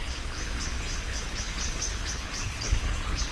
dale, Piramida, Slovenia - spring waters
spring sounds ... stream, distant carbide firing, birds